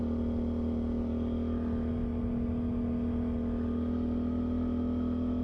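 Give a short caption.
Can-Am Outlander XMR 850 ATV's V-twin engine running at a steady cruising speed.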